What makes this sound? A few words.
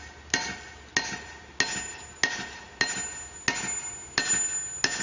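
hammer on knife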